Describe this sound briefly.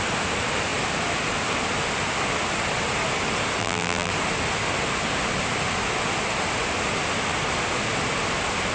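Waterfall pouring: a steady, even rush of falling water with no change in level.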